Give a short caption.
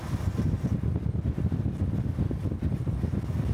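Honda Cub 125 cc single-cylinder motorcycle engine running steadily while riding, with wind buffeting the microphone.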